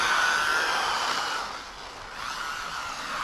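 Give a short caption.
Electric motor of an MJX Hyper Go 1/14-scale RC rally car on a 2S lipo, whining as the car drives, with a hiss from the gears and tyres.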